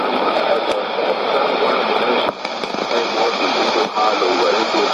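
Shortwave AM broadcast of a voice talking, played through a Sony portable receiver's speaker and half buried in a steady hiss of static. The signal fades briefly a little past two seconds in.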